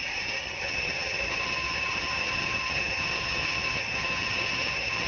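Opened Maxtor hard drive powered back on, spinning with a loud, steady high-pitched screech over a rushing hiss: the sound of a failing drive with bad bearings and a scratched platter, which the owner takes for dead.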